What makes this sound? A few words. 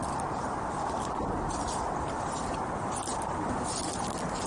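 footsteps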